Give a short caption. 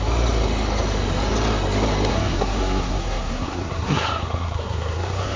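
Triumph Explorer XCa's three-cylinder engine running at low speed on a rutted dirt track.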